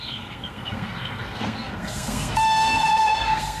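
Steam hissing, then a steam whistle blowing one steady note for a little over a second near the end, with faint bird chirps early on.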